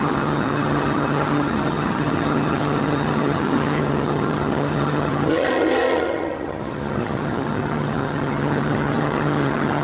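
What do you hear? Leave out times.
Two CN diesel locomotives pass close by, their engines running.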